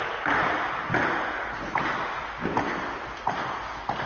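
Celluloid table tennis ball hitting hard surfaces: about five sharp, hollow pings, evenly spaced about three-quarters of a second apart.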